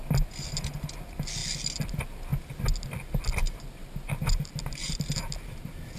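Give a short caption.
Metal via ferrata lanyard carabiners clinking and jangling against each other and the steel safety cable in scattered clicks and knocks as the climber moves, over a steady low rumble.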